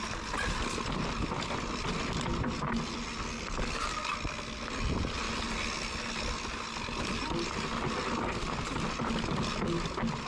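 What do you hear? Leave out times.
Mountain bike riding down a dry dirt trail: tyres rolling over dirt and gravel, and the bike rattling with many sharp knocks over bumps, under steady wind noise on the microphone.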